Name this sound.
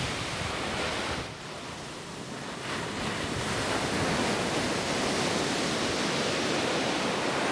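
ocean waves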